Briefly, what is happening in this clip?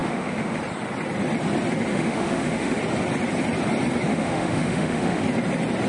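Container freight train hauled by a CC 206 diesel-electric locomotive passing close by: the loud, steady rumble and clatter of the wagons on the rails.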